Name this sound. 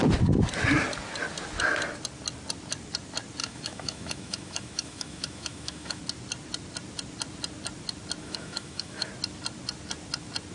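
clock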